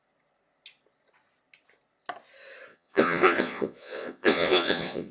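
A man coughing hard in two loud bouts, about three and four and a half seconds in, after a short breathy exhale, following a deep pull on a live rosin vape cartridge.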